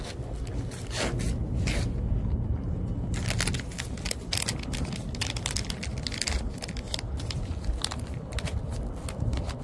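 A dog crunching a dry treat, a run of irregular crackly crunches, over a steady low wind rumble on the microphone.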